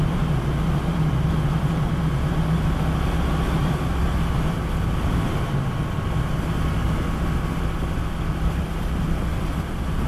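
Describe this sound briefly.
Motorcycle engine running steadily at road speed, holding an even note, with wind rushing past the microphone.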